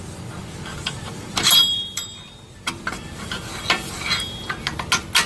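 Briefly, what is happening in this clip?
Irregular metal clicks of a screwdriver working the star-wheel adjuster of a Chevrolet Equinox's rear parking-brake shoes, turning it to back the shoes off.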